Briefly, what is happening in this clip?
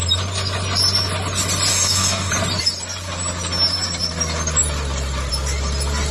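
Komatsu D51PX bulldozer's diesel engine running steadily at working load, with a few faint knocks.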